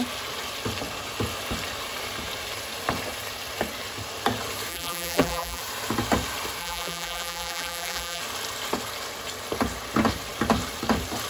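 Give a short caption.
Raw minced meat sizzling in hot fried masala in a pan while a spatula stirs and breaks it up, with irregular knocks and scrapes of the spatula against the pan over a steady sizzle.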